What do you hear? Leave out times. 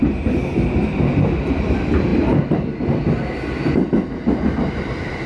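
JR Yamanote Line electric train heard from inside the car as it pulls out and picks up speed. A steady rumble of wheels on rails runs under a thin high squeal.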